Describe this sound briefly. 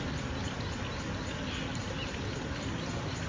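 Steady outdoor background noise with no distinct event.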